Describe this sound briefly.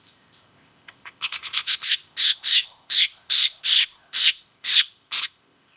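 A long-tailed shrike singing: runs of quick, short chattering notes broken by brief pauses.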